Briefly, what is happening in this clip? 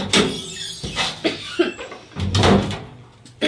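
A girl coughing a couple of times.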